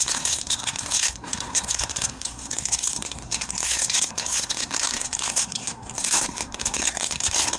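Plastic wrapper of an Upper Deck hockey card pack crinkling and tearing as the pack is opened, a dense crackle that stops near the end.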